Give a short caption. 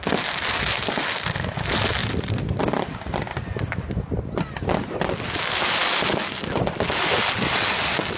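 Fireworks display: a rapid, irregular run of bangs and pops from rockets and bursting shells.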